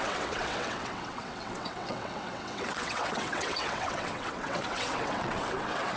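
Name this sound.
inflatable dinghy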